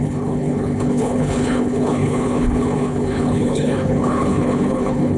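Steady electrical buzz from a freezer: a hum made of several evenly spaced tones, with faint eating sounds over it.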